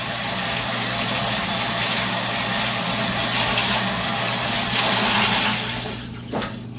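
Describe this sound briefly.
A kitchen tap running steadily into a sink, used to rinse shrimp.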